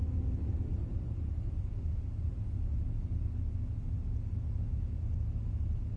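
Steady low road rumble inside a moving vehicle cruising on a highway: tyre and engine noise coming through the cabin, unchanging throughout.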